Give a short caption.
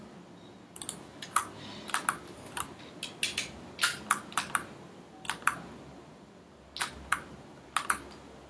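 Irregular clicks from a computer mouse and keyboard at a desk, some coming in quick pairs.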